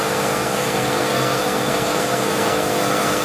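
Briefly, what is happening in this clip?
Steady mechanical hum with several held tones, broken by a few faint clicks.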